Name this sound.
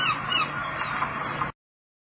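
bird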